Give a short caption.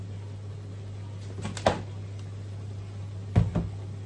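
Kitchen utensils knocking.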